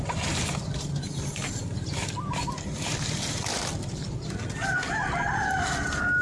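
A rooster crows once about four and a half seconds in, one long call ending on a held high note. Under it, nipa palm leaves rustle as they are handled, with one sharp knock about three and a half seconds in.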